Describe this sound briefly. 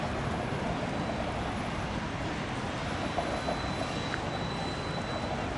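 Steady low drone of an excursion boat's engines as it approaches on the canal, over city background noise.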